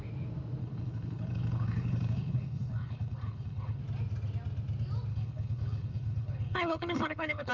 Sound effects > Human sounds and actions
SONIC DRIVE IN
sonic intercom welcome.
drivein, intercom